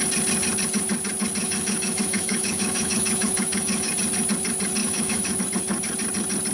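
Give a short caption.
Myford lathe running at about 390 rpm with an end mill in the chuck, milling a workpiece on the carriage: a steady machine hum with a fast, even pulsing from the cut and a constant high whine.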